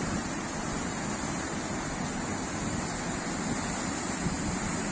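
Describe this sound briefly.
Muddy floodwater rushing steadily through a breach in a railway embankment, a continuous turbulent torrent.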